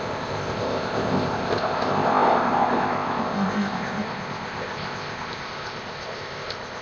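A heavy vehicle crossing the highway bridge overhead: a rumble with a steady hum that swells about two seconds in and fades away over the next few seconds.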